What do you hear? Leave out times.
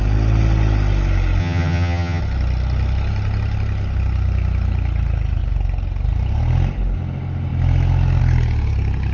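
Massey Ferguson tractor's diesel engine running as it hauls a trolley loaded with soil.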